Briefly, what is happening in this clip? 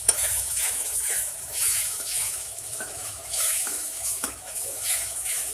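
Masala gravy sizzling in a kadai, freshly thinned with hot water.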